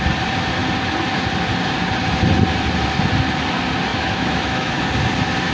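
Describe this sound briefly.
Bus terminal ambience: idling diesel buses and a steady mechanical hum, with a few brief low swells of engine noise as a bus moves across the forecourt.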